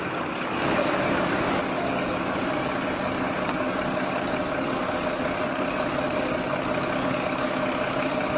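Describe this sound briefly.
Diesel engines of fire trucks idling steadily.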